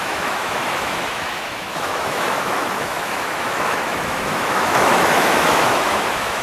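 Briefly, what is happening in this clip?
Ocean surf breaking on a sandy shore.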